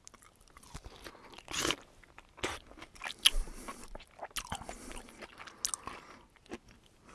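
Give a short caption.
Close-up eating of rice and fried fish by hand: irregular chewing and crunching with mouth clicks.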